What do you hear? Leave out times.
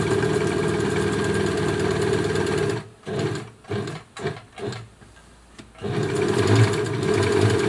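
Elna Lotus sewing machine, its hook pinion gear newly replaced, running and stitching steadily through fabric.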